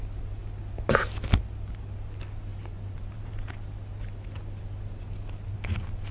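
A small Kinder Joy toy wrapper crinkling and tearing as it is opened by hand, loudest in one brief rustle ending in a sharp click about half a second in, with another short rustle near the end. Faint clicks of small plastic toy parts being handled in between.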